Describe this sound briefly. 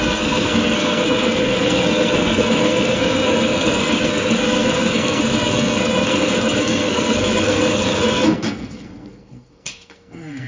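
Drill press running, its bit cutting a balancing hole into a steel crankshaft counterweight to take weight off the crank.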